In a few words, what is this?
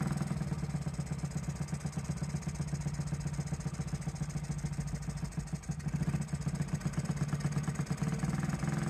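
motorcycle engine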